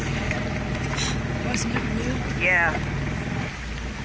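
A pontoon boat's motor running steadily at low speed, a low hum that eases off near the end.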